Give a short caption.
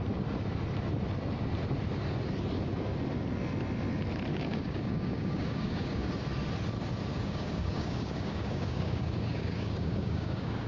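Wind buffeting the microphone on a moving Honda Spacy motorcycle, with the bike's engine and road noise running underneath as a steady low rumble.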